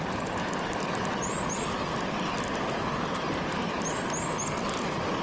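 Steady rushing background noise with a small bird giving short, high chirps, twice about one and a half seconds in and three times in quick succession around four seconds in.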